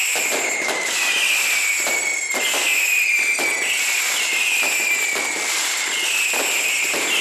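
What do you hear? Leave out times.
A continuous fireworks barrage: a dense stream of bangs and crackles.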